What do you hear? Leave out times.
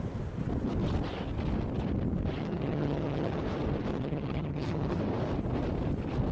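Strong wind buffeting the microphone over surf breaking and washing on a pebble beach, a steady loud rushing with no let-up.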